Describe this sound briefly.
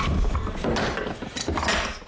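Irregular clicks, knocks and scraping of tools and pump parts being handled as a Hayward Super Pump's impeller is unscrewed, the motor shaft held still with pliers.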